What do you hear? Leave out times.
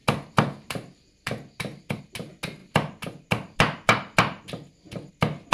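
Large kitchen knife chopping cooked buffalo meat on a round wooden chopping board.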